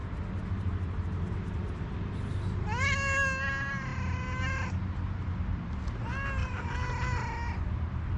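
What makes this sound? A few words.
cat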